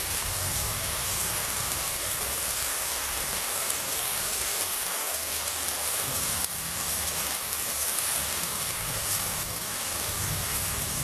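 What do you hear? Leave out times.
Steady rain falling.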